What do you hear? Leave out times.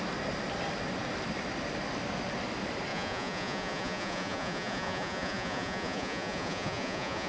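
Steady rushing background noise with a faint high whine running through it, and no distinct knocks, steps or animal calls.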